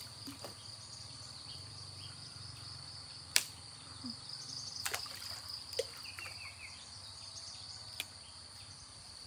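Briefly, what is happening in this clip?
A steady, high-pitched insect chorus with a rapid pulsing chirr runs throughout. Occasional sharp clicks and snaps come from the fig tree's branches and fruit being handled.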